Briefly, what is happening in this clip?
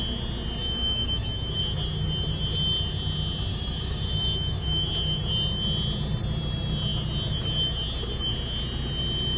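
A JCB 4CX backhoe loader's four-cylinder diesel engine idling steadily.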